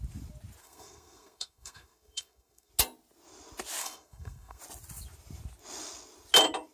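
Footsteps and rustling in dry grass around a tractor-mounted plough's hitch, broken by sharp knocks: one about two and a half seconds in and a louder one near the end with a brief metallic ring.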